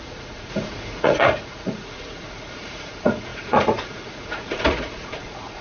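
Household objects being handled and set down, making a series of short knocks. The loudest comes about one and a half seconds in, with more knocks between about three and five seconds in.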